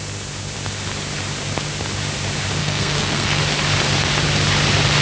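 Steady hiss with a low hum underneath, growing gradually louder.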